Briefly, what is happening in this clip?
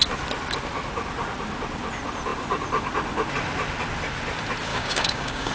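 Golden retriever panting steadily inside a car.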